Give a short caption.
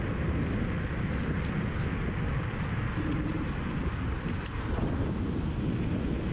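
Steady wind buffeting the microphone, with road and tyre noise from a Kaabo Mantis Pro SE electric scooter riding along a paved road.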